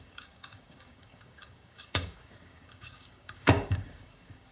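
Light clicks and taps of a small screwdriver and small metal parts being handled on a Remington Mohawk 48 shotgun's action while a hole is lined up to push in a pin. A sharper click comes about two seconds in and a louder knock a little before the end.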